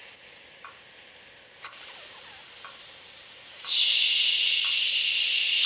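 A woman's forced 'engaged exhale' breath-work sequence: a soft blow of breath for about two seconds, then a loud high hiss through the teeth for two seconds, then a lower 'shh' for the last two seconds, draining the air from the lungs. A metronome ticks faintly about once a second underneath.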